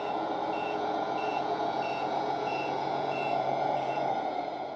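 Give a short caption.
Tamiya MAN TGX model truck's onboard sound unit playing a simulated truck engine running.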